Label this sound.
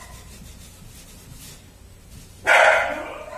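dog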